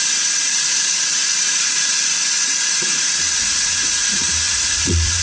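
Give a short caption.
Vacuum brake bleeder hissing steadily as it draws brake fluid and air out of a new brake caliper through a hose on the bleeder valve.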